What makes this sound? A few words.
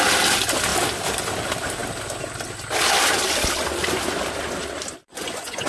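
water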